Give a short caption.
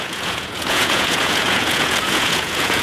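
Plastic garbage bags rustling and crinkling as they are pulled over an engine block.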